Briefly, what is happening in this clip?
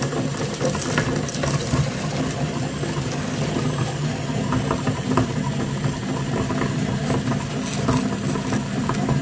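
Electric meat grinder running steadily as it grinds candy-coated chocolates, a constant motor hum with scattered crackles as the candies are crushed.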